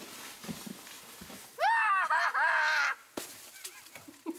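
A child's high-pitched scream, lasting a little over a second about two seconds in, with a few short knocks before and after it.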